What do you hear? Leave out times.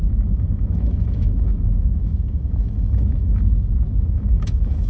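Vehicle driving on a gravel dirt road, heard from inside the cab: a steady low rumble of engine and tyres on gravel.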